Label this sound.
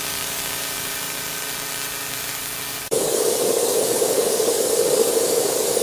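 white noise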